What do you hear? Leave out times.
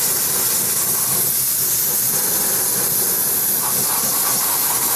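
Dry ice blasting gun running a continuous jet of compressed air and dry ice: a loud, steady hiss. It is blasting grime off the front strut and plastic fender liner of a car's wheel well.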